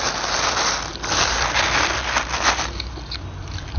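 Thin plastic bag crinkling and rustling as it is handled, for about three seconds, then dying down to a few soft ticks.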